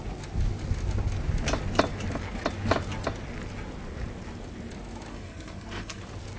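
Pair chairlift's grip rolling over a tower's sheave train: a quick run of about six sharp clicks, about three a second, starting about one and a half seconds in, with one more click later, over a low rumble of wind.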